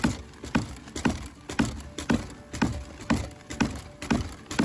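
A hoe tapping the plastic hopper of an Earthway commercial sand spreader in a steady rhythm, about two knocks a second. The tapping shakes the hopper so the masonry sand, which clumps at the bottom, keeps falling through the wide-open gate.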